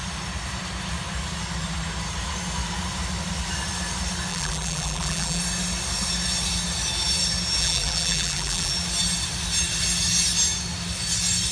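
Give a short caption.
Freight train led by diesel locomotives approaching and rolling by on a sharp curve.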